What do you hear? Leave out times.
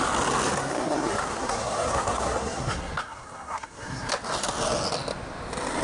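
Skateboard wheels rolling over concrete and paving stones, broken by frequent sharp clacks and knocks of the board striking the ground as tricks are tried. The rolling noise swells and drops off abruptly several times.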